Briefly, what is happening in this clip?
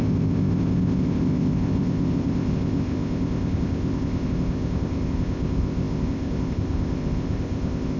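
Steady low hum inside the cabin of a Boeing 737-700 standing at the gate, with no change in pitch or level.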